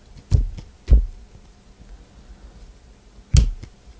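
Trading card packs and cards being handled and knocked against the table: three dull thumps, two close together early and one near the end.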